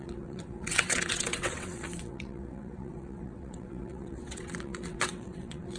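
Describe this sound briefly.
Paper pages of a spiral-bound notebook being turned by hand.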